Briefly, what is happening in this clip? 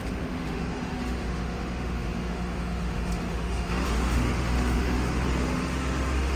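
KSRTC Minnal bus running on the highway, heard on board: a steady engine and road rumble, with the engine note rising and falling as the bus speeds up and eases off.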